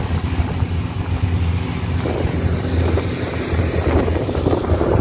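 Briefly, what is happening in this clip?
Long-tail boat's engine running steadily under way, a low drone with water rushing along the hull and wind on the microphone.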